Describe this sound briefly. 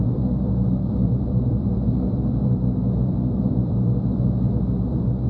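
Vertical wind tunnel's fans driving air up through the flight chamber at flying speed: a steady rush of air with a constant low hum.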